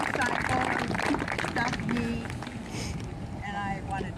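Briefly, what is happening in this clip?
Speech.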